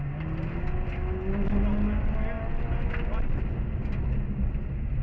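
Subaru Impreza rally car's flat-four engine heard from inside the cabin under hard acceleration. The revs climb, then drop at an upshift about two seconds in, and the engine pulls on. Sharp ticks of stones thrown up from the loose road surface strike the car throughout.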